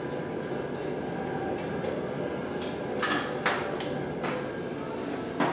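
Hand tools working on engine bolts in a car's engine bay: a scattering of short metallic clinks and taps, about half a dozen of them in the second half, over a steady background hiss.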